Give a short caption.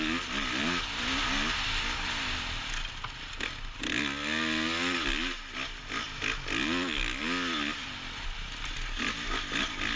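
Honda CRF450 single-cylinder four-stroke motocross engine under hard riding, its pitch rising and falling again and again as the throttle is opened and closed, heard from a helmet-mounted camera.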